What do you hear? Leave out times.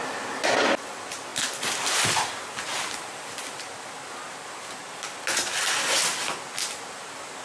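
Hands handling a cardboard parcel on a wooden floor: scattered knocks and rustles of cardboard and plastic wrap.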